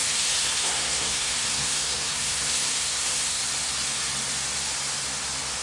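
Chicken, bacon, mushrooms and cheese sizzling on a hot Blackstone flat-top griddle under a metal basting dome, with water just squirted onto the griddle steaming off. A steady hiss that slowly fades, over a steady low hum.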